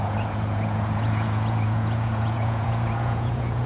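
Outdoor pond ambience: a steady low hum with a fine rapid pulse, a constant thin high-pitched insect drone, and scattered short, falling chirps from small animals.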